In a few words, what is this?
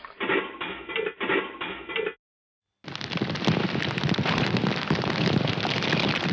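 campfire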